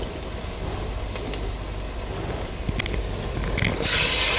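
Spiced mustard oil frying quietly in a clay pot, with a couple of sharp clicks near three seconds in. About four seconds in, water poured from a ladle hits the hot oil and it breaks into a loud, steady sizzle: a little water added to let the spice paste cook down.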